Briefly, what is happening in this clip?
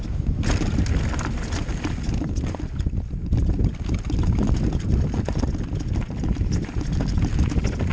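Mountain bike riding fast downhill on a dirt and stony trail: a steady rush of wind on the microphone over tyre noise, with many small knocks and rattles from the bike going over rough ground.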